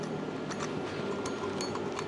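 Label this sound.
screws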